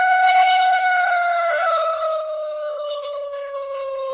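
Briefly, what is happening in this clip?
Federal Signal 2001-130 rotating single-tone tornado siren sounding a steady high tone whose loudness swells and dips as the horn turns.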